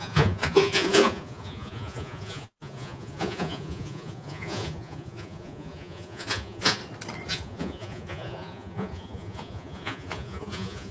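Scattered clinks and scrapes of a fork on a plate, mixed with knocks of dishes and pots being handled.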